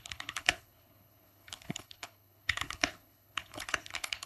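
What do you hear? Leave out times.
Typing on a custom 96% mechanical keyboard with Gateron Ink V2 Black linear switches lubed with Krytox 205 G0, an aluminium plate and white PBT keycaps.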